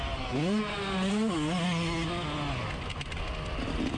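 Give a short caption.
Yamaha YZ125's single-cylinder two-stroke engine being ridden hard on a dirt motocross track, its pitch climbing in runs of quick rising revs through the gears and dropping back off the throttle, over and over.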